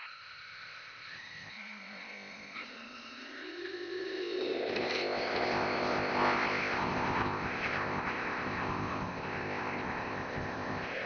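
Electric motor and propeller of an Avios Super Tucano 1600mm RC model plane spinning up for takeoff. The whine starts suddenly and rises in pitch in several steps as the throttle is pushed up. From about four and a half seconds in it holds at high throttle, with loud air rushing over the plane-mounted microphone as it takes off and climbs.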